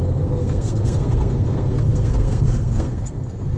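Semi truck's diesel engine and road noise heard inside the cab while driving: a steady low rumble that dips briefly about three seconds in.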